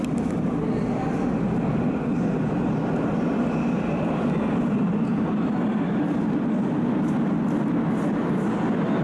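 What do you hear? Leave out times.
Athens Metro train running in the tunnel: a steady low rumble that neither rises nor fades.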